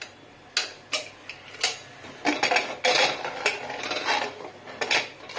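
Metal cookware and utensils clanking and clinking against each other, about a dozen sharp, irregular knocks, some ringing briefly.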